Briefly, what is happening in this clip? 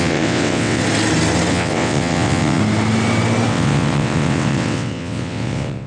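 A car's engine running and slowly rising in pitch as the car pulls away, over a steady din of outdoor noise and voices.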